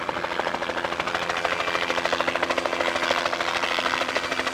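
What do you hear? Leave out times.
Helicopter flying in and descending to a low hover.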